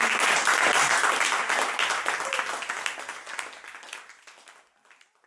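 Small audience applauding, the clapping fading away over about four seconds.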